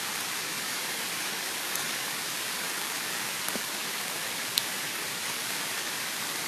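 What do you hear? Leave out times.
Steady rain hissing on wet asphalt and grass, with scattered faint ticks of individual drops.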